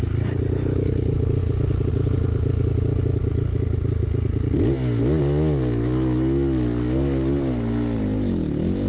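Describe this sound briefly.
Kawasaki KLX trail bike's single-cylinder four-stroke engine running under load on a dirt trail, heard close from the bike, its revs rising and falling with the throttle.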